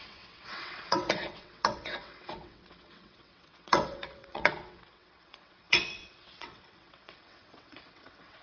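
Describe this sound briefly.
Metal spatula scraping and knocking against a stainless steel pan as diced bell peppers and celery are stir-fried without oil, over a faint sizzle. The scraping comes in irregular bursts with quieter pauses between them.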